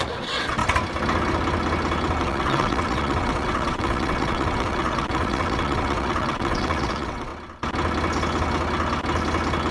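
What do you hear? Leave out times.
Small birds chirping in short, high calls.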